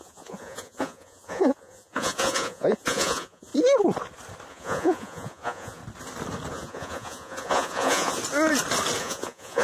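Lowered bicycle knocking against rocks on a stony trail, then its tyres rolling and the bike rattling along a dirt path, with a man's exclamation and laughter.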